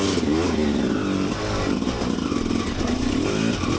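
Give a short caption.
Enduro dirt bike engine running and revving, its pitch rising and falling over and over as it is ridden off-road.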